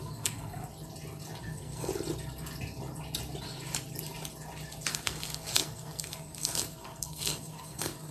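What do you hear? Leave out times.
Close-up eating sounds: a metal spoon clinking and scraping against a glass bowl and broth being sipped off the spoon, in short scattered clicks and slurps.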